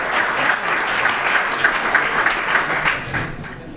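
Audience applauding, a dense patter of many hands clapping that tapers off in the last second and then cuts off suddenly.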